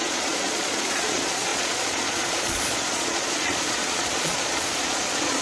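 Steady rush of a waterfall spilling down a rock face into a pool, with a short rising chirp right at the start.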